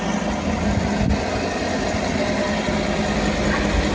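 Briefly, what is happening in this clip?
Volkswagen Touareg's 5.0-litre V10 TDI diesel engine idling steadily.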